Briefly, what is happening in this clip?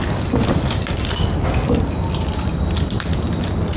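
Keys jangling and clinking in bursts as they are handled.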